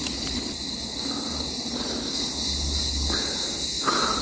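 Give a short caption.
Steady high-pitched insect chorus, a continuous even chirring, over a faint low rumble.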